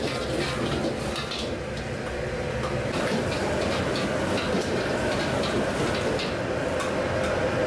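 Vegetables and seafood sizzling loudly as they are tossed and stir-fried in a wok over a gas flame, with repeated clinks and scrapes of the utensil against the wok over a steady background roar.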